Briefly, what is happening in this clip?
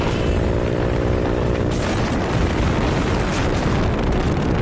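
Motorcycle engine running at road speed.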